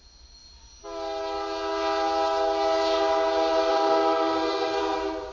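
Freight locomotive air horn, on the lead GE ES44AC of an approaching train, sounding one long steady chord for about four and a half seconds. It starts abruptly about half a second in and cuts off near the end.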